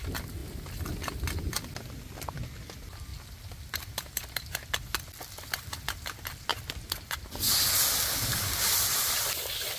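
Food frying in an open pan: oil popping and crackling in irregular sharp clicks, then a loud hissing sizzle that starts suddenly about seven seconds in.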